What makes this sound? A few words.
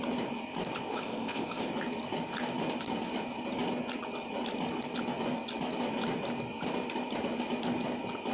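cricket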